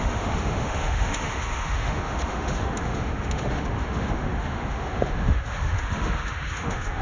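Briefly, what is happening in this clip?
Outdoor traffic and wind noise: a steady low rumble on the microphone.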